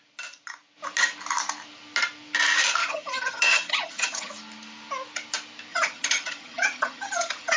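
Glass jars and their metal lids clinking and rattling as they are handled on a stone countertop, along with some crinkling. From about three and a half seconds in, an animal makes high, wavering whines over the clatter.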